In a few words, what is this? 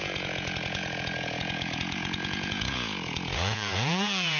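chainsaw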